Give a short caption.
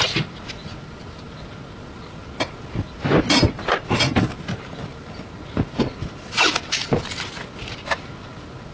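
A die-cast metal toy tractor chassis handled on a cardboard-covered workbench.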